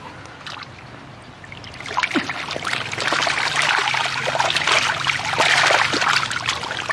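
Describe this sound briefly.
Crowded koi thrashing and splashing in shallow water inside a harvest net as a hand reaches in among them.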